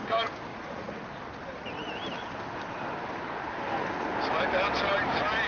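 A steady outdoor rushing noise with indistinct voices calling over it: a short shout about half a second in, and more voices near the end.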